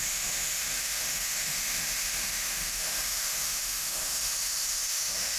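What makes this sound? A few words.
steam locomotive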